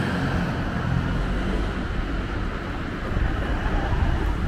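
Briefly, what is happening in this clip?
Road traffic on a city street.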